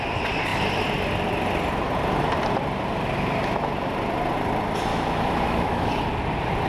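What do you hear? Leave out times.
Go-kart engine running at racing speed, heard from the onboard camera.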